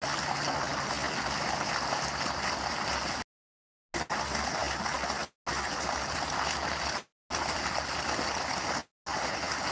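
Steady, even rushing outdoor noise that cuts out abruptly to dead silence about five times, for a fraction of a second up to nearly a second each: the live stream's audio dropping out as the phone's mobile connection comes and goes.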